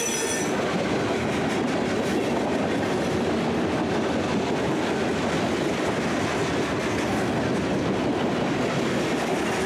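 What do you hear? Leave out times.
Freight train's covered hopper cars rolling past close by: a steady rumble of steel wheels on rail with a rhythmic clickety-clack.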